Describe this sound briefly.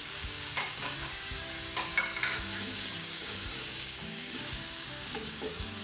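Shrimp and sliced bilimbi sizzling in a hot pan while a wooden spatula stirs them.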